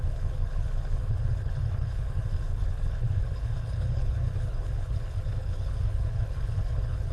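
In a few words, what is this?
car horn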